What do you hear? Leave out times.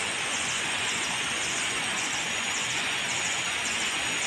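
Steady outdoor background noise, an even rushing hiss.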